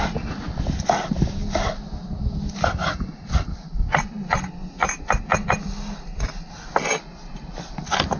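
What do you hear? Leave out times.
Cleaver chopping green onions on a wooden cutting board: sharp knocks of the blade on the board, spaced irregularly.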